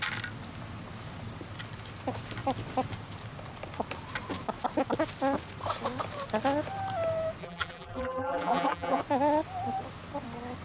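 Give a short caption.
A flock of hens clucking as they feed, short calls coming in bursts.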